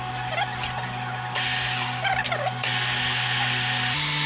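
Boring machine spindle running steadily while its cutter machines away leftover weld in the valve-spring seat of a cylinder head, with brief squeaks from the cut and two sharp clicks midway. About four seconds in, the machine's hum steps up in pitch.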